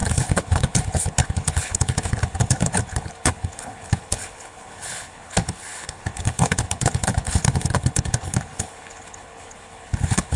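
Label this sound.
handling noise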